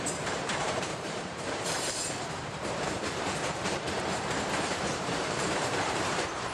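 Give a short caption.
Freight train of enclosed autorack cars rolling past, steel wheels clacking steadily over rail joints.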